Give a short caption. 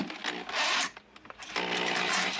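Electric drain auger clearing a clogged kitchen sink drain: a few sharp knocks and clatter.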